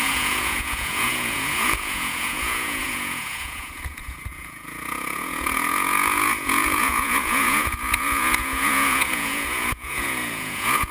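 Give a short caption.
MX1 motocross bike engine heard from onboard, revving hard through the gears in repeated rising sweeps of pitch that drop at each shift and climb again.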